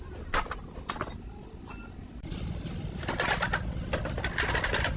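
Metal clanking as a truck wheel hub and its bearing parts are handled on a steel tray: one sharp clank about half a second in with a short metallic ring after it, then a run of rattling clinks in the second half.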